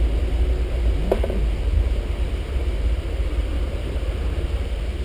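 Steady low rumble with an even hiss, broken once by a single sharp click about one and a half seconds in.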